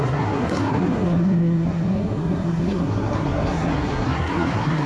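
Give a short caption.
Road traffic of cars and motorbikes going past close by.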